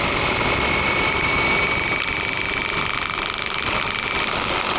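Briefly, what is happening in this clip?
Traxxas Summit RC monster truck driving on asphalt, heard from a camera riding on the truck: a steady rush of tyre and wind noise with an electric motor whine that rises and falls in pitch with speed.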